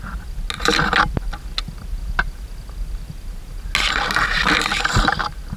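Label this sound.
footsteps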